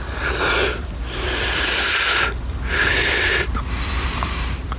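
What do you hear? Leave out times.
A person breathing hard, blowing air into a large bubblegum bubble as it swells.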